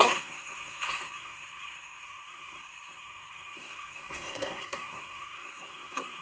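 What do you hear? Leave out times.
Static hiss from the portable TV-radio set's speaker.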